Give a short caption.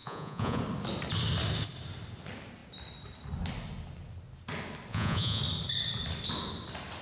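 Pickup basketball play in a large, echoing gym: a basketball bouncing on the gym floor with hard thuds, and sneakers squeaking in short high squeals as players scramble for rebounds.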